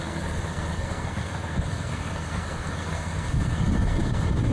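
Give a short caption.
Rice combine harvester's engine running steadily at a distance while harvesting, a constant mechanical hum.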